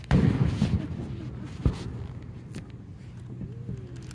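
Aerial firework shells bursting. A loud boom about a third of a second in rumbles on for about a second, then a second, sharper bang comes a couple of seconds in.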